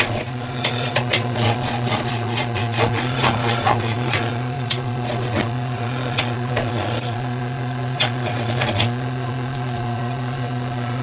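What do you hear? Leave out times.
A hard sharpening stone rubbed back and forth by hand over the tops of steel percussion-cap nipples clamped in a bench vise, smoothing them after they have been filed down. The scraping rub is broken by several sharp clicks of the tool against the metal.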